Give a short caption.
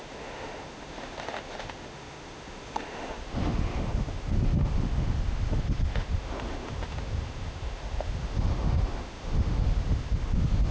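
Wind buffeting the microphone.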